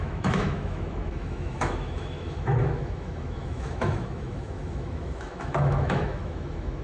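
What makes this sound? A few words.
mop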